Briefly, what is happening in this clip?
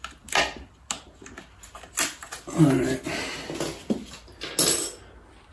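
Hand tools and bolts clicking and tapping against a dirt bike's clutch cover and cover guard as they are fitted and tightened.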